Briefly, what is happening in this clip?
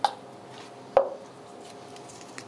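Paper name slips rustling as a hand draws one from a canister and it is unfolded.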